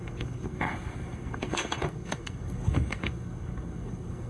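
Handling noise from a phone and its small tripod being adjusted close to the microphone: scattered clicks, knocks and rubbing, the sharpest pair of knocks about one and a half seconds in.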